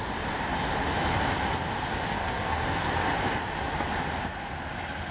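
Express passenger train passing through the station at speed without stopping: a steady rush of wheels on rail and moving air that swells, holds through the middle and eases off near the end.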